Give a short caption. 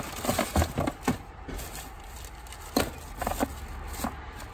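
Old wooden cigar box being handled and rummaged through: irregular knocks and clicks of wood and small loose parts, with rustling of a plastic bag and packing paper.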